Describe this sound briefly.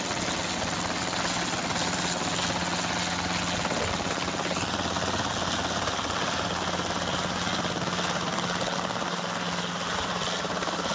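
Robinson R22 light helicopter hovering low, its rotor and piston engine running steadily with a deep hum under the rush of rotor downwash, easing slightly as it moves slowly away.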